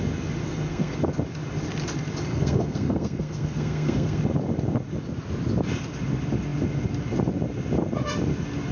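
Vehicle engine running steadily with road and wind noise while driving along a road, its low drone shifting slightly in pitch.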